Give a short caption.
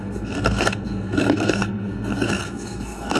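Close-miked chewing of charcoal.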